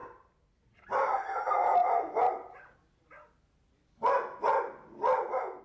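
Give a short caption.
Pit bull barking in separate bursts.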